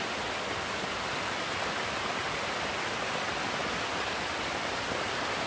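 Steady splashing and rushing of water: a densely stocked tank of hybrid magur catfish churning the shallow water as feed is scattered to them, with water spraying in from a pipe.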